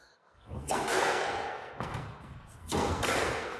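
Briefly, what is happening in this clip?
A squash rally: the ball is hit again and again by rackets and smacks off the court walls, a run of sharp, irregular thuds with echo in the enclosed court.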